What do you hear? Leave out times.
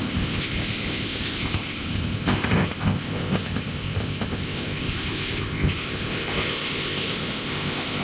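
Bajaj Pulsar NS200 single-cylinder engine running at a steady cruise, its pitch drifting slightly with small throttle changes, under a constant rush of wind on the microphone. A few brief knocks stand out.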